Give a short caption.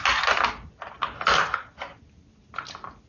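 Puppy nosing and pawing a plastic Dog Brick puzzle feeder: irregular clicks and clacks of its plastic sliders and lids, with louder clattering bursts now and then as she works the kibble out.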